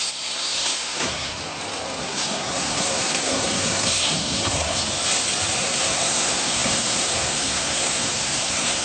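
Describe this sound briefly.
Löwer FA4S polishing and finish-sanding machine running, its rotating abrasive brushes working a wooden window frame.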